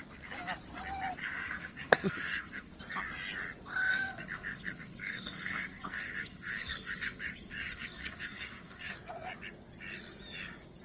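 Backyard ducks quacking among chickens and geese: a steady run of short calls, with a sharp click about two seconds in.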